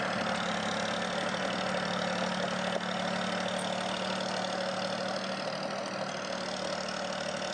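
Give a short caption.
Diesel engine of a small forestry forwarder running as the machine drives over rough forest ground, its engine speed rising and falling slightly.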